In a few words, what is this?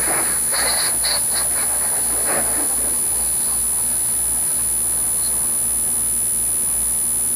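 hose spray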